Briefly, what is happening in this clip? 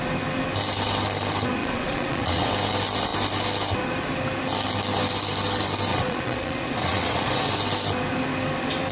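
Electric arc welding in a series of short welds.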